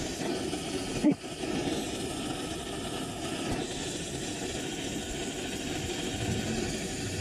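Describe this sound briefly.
Oxy-acetylene torch flame hissing steadily while it heats the brazed copper joints of a heat pump's reversing valve to unsweat them.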